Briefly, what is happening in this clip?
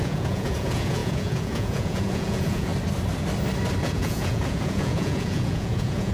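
Freight train cars rolling past at close range: a steady rumble of steel wheels on rail, with a rapid clickety-clack of wheels passing over the rail joints.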